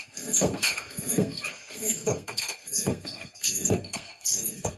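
Hand air pump worked in a steady rhythm, a little more than one stroke a second, each stroke a breathy wheeze of air as it inflates a car-tyre inner tube.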